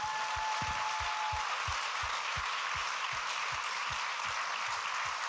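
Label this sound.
audience applause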